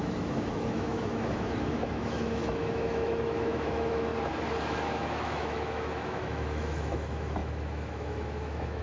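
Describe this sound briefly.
A Japanese National Railways-type DMH17C straight-eight diesel railcar engine coming up from idle as the railcar pulls away.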